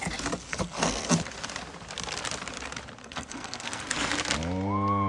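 Packing stuffing crumpling and rustling as a shipping box is unpacked, with irregular crinkles and small knocks. About four and a half seconds in, a held pitched tone begins.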